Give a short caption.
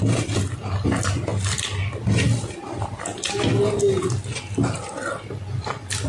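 Close-up eating sounds: chewing and mouth smacks, with fingers working rice on a steel plate making short irregular clicks.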